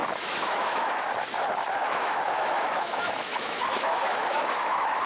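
Steady rush of wind and water aboard a sailing yacht under way.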